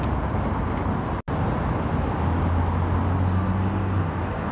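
Steady road traffic noise of a busy city street, with a vehicle engine's low hum standing out for a couple of seconds in the second half. The sound cuts out for an instant about one and a half seconds in.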